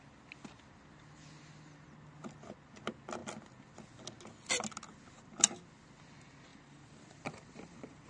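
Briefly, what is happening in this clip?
Steady engine and road noise of a car on the move.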